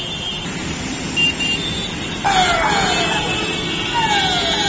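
Traffic jam noise of idling vehicles with short car-horn toots. About halfway in, an ambulance siren starts up loud, a wail sweeping downward in pitch over and over, about two sweeps a second.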